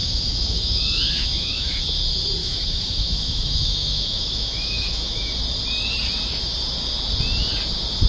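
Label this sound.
insects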